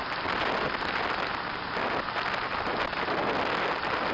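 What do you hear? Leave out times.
Heavy wind buffeting and road noise on a camera mounted outside a fast-moving car.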